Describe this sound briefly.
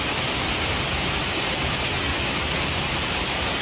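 Heavy rain pouring down: a dense, steady hiss.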